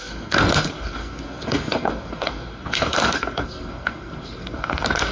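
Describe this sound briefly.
Kitchenware and packages set down on a table with sharp knocks and clinks, and a plastic bag of granola rustling and crinkling. Later, granola clusters pour into a ceramic bowl with a dry rattle.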